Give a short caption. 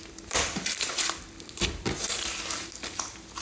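Hands kneading, squeezing and stretching a thick batch of store-bought slime mixed with clay and makeup, giving irregular sticky clicks, pops and crackles as it is pressed and pulled.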